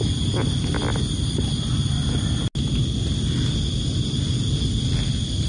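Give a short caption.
A steady low rumble under a constant high-pitched insect drone, with a few soft clicks and rustles.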